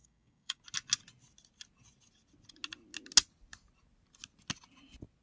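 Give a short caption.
Light plastic clicks and taps from the parts of a disassembled Lyft sign being handled: its LED board and plastic light-guide frame. The clicks come in a few small clusters.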